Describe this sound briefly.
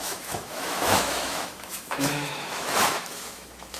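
Cardboard box rustling and scraping in irregular bursts as a large, flat, taped shipping box is handled and tilted to get its contents out.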